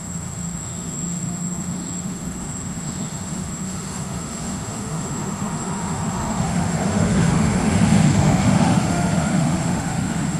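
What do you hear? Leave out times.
An engine running steadily in the background.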